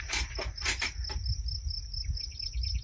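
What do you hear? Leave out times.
Crickets chirping steadily in a high, pulsing tone.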